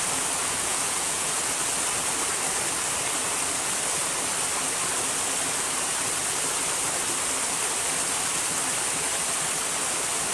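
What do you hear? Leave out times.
Small wild mountain stream rushing and splashing steadily, an even hiss of flowing water.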